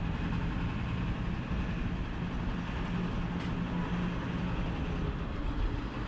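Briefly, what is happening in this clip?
Riding an e-bike through city street traffic.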